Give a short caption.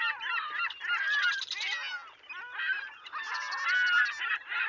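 A flock of birds calling, many overlapping calls at once.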